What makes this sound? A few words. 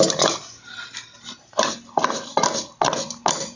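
spoon in pot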